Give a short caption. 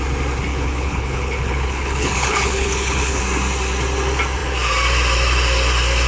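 IHI hydraulic crawler excavator's diesel engine running steadily as it digs, the note swelling at times as the hydraulics are worked.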